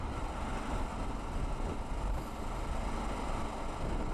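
Wind rushing over the microphone on a moving motorcycle, mixed with engine and road noise, as the bike cruises at a steady speed of about 45 to 50 km/h. It is a loud, steady rumble with no rise or fall in engine pitch.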